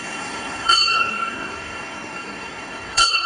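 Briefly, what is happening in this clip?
A small bell hung in a wooden stand, struck with a small metal hammer in a slow ceremonial toll.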